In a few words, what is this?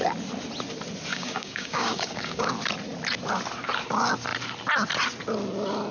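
dog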